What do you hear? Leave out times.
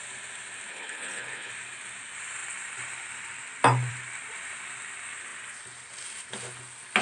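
Grated carrots and melting sugar sizzling in a metal pan as gajar ka halwa cooks, with a steel ladle scraping and knocking against the pan as it is stirred.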